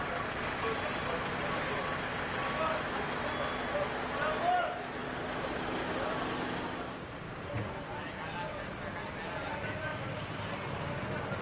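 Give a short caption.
Street traffic: motor vehicles running and passing.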